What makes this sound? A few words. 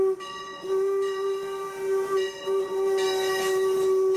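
steam whistle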